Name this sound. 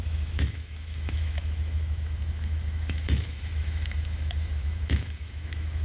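fireworks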